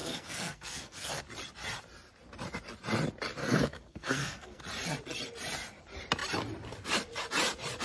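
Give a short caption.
Farrier's hoof rasp scraping across the horn of a large Shire-cross hoof in repeated back-and-forth strokes, levelling and shaping the freshly trimmed foot.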